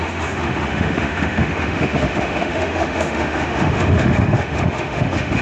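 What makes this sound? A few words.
diesel locomotive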